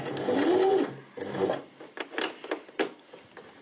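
Janome 725s sewing machine stitching in a short run, its motor rising in pitch as it speeds up, then stopping after about a second. A few light clicks and taps follow as the fabric is repositioned.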